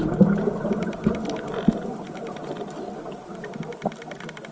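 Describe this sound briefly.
Scuba diver breathing through a regulator underwater.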